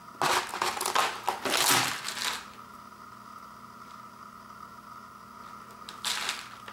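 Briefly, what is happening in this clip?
Crinkling of thin plastic packets and wrappers from an instant yakisoba kit being handled and opened.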